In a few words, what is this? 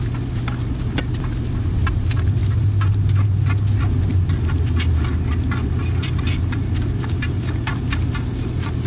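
propane burner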